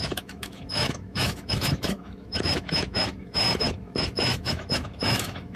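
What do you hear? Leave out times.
Irregular ratcheting clicks from a cordless drill's chuck and gearing being turned slowly by hand to wind copper wire onto a loudspeaker voice-coil former, with a faint high squeak on and off.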